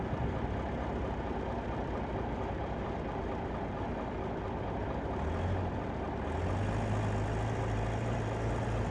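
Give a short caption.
Heavy diesel engine idling steadily close by.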